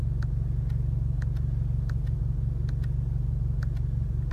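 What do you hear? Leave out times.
VW Golf R's APR Stage 2-tuned 2.0-litre turbocharged four-cylinder idling, heard from inside the cabin as a steady low drone.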